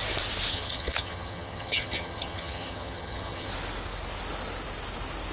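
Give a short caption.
Insects chirring: one steady, high, finely pulsing trill that never stops.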